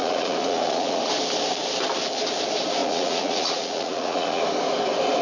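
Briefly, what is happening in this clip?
Metal ladle scraping and knocking against a wok as egg fried rice is stir-fried and tossed, over the steady rush of a high-powered gas wok burner.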